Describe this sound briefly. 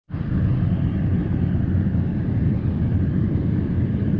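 Log skidder's diesel engine working with its backup alarm beeping in short even pulses as it reverses while blading a muddy logging road.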